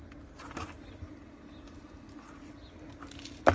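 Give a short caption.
Scattered sharp knocks and rustles of cardboard sheets being dropped into a clay tandoor and poked down with a stick, over a steady low hum.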